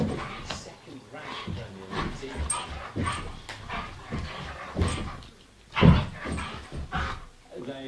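Siberian husky vocalizing in short, irregular sounds while prancing about before chewing; the loudest comes about six seconds in.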